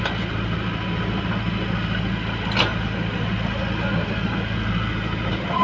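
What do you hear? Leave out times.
JCB 3DX backhoe loader's diesel engine running steadily under load while the backhoe digs and lifts a bucket of soil.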